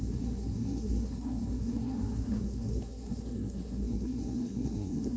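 A steady low hum with a faint low rumble under it.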